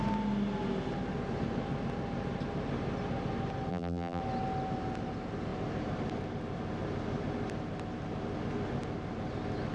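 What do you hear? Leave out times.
Soviet M62 diesel locomotive's V12 two-stroke diesel engine working hard as it hauls a freight train away.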